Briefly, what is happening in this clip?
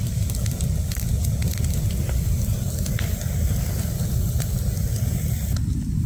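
Wood fire crackling, with irregular sharp pops and snaps over a steady low rumble.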